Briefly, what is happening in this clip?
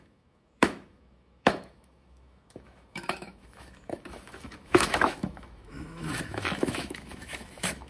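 Hammer blows breaking the concrete mold away from a cast lead ballast keel.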